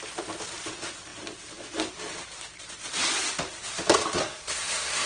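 Thin plastic wrapping crinkling and rustling as it is pulled off a pet pad, loudest about two and a half to three and a half seconds in.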